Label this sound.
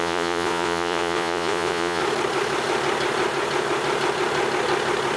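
crane engine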